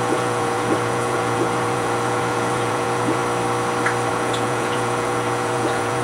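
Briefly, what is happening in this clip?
Aquarium filter humming steadily.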